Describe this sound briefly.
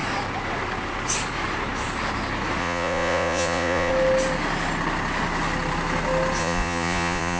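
Large vehicles driving past: a diesel truck and a tour bus running by, with people's voices.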